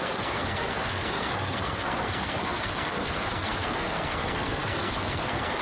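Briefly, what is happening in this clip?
Roots-supercharged V8 of a rat-rod pickup race car running loudly and steadily at standstill through short open side exhausts, on its first run-in.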